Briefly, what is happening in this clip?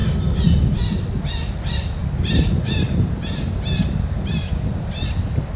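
Birds calling in the trees.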